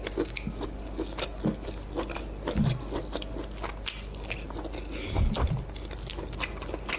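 Close-miked eating sounds: wet chewing and mouth clicks as efo riro stew and semolina fufu are chewed. Many sharp clicks run through it, with a couple of soft low thuds.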